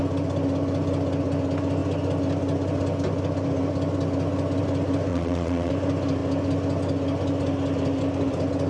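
Daimler Ferret armoured car's Rolls-Royce B60 straight-six petrol engine running steadily, its pitch unchanging.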